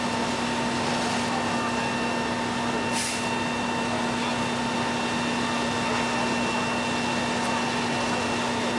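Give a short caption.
Heavy diesel machinery running at a steady speed: a constant engine drone with a steady hum over a wash of noise.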